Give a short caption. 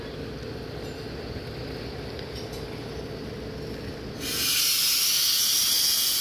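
A diesel bus engine idling with a steady low rumble.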